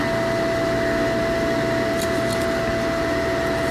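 Steady, low room hum with a faint, thin, steady whine running through it, and a few faint light clicks a little over two seconds in.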